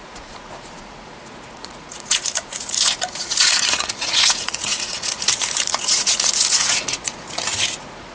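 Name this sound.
foil wrapper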